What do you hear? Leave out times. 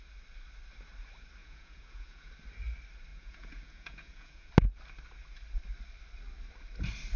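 A swimmer moving through water with a pack: irregular splashing and sloshing close by, over a steady low rumble.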